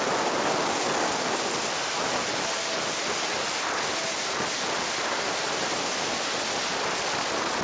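Steady, loud rush of wind and road noise in a moving Toyota Auris at speed. It cuts off suddenly at the end.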